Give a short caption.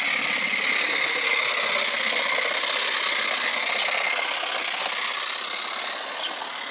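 Coal-fired vertical-boiler model steam locomotive running on its track, a steady mechanical running sound with a high whine.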